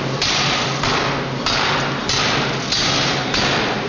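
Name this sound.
forging hammer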